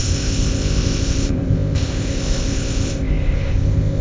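Airbrush spraying paint in two short bursts of hiss, broken by a brief pause about one and a half seconds in and stopping a little after three seconds. A steady low hum from the air compressor runs underneath.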